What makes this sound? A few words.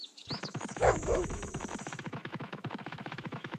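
dog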